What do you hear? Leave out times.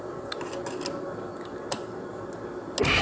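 Small clicks and taps of pliers and a metal pick against a plastic under-hood fuse box as a fuse is pried at.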